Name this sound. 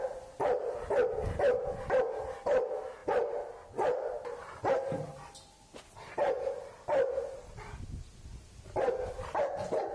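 dog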